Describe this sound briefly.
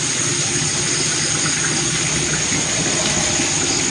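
Steady rush of circulating water in a saltwater reef aquarium, with a faint steady high whine over it.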